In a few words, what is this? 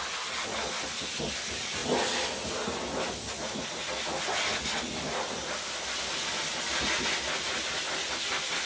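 dog dryer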